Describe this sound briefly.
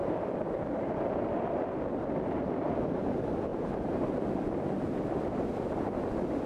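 Steady rushing wind noise on the microphone, even in level throughout.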